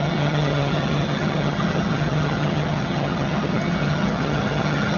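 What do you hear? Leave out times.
Electric low-floor tram passing close by on street track: a steady low running noise of wheels and motors, with a faint steady high whine, amid city traffic.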